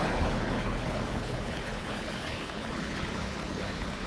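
Steady rush of heavy rain falling over a swollen, flood-high river.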